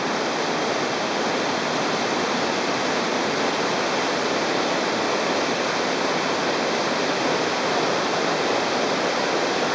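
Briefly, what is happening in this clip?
Steady rush of fast-flowing stream water, an even, unbroken hiss.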